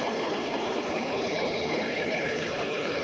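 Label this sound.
RC truck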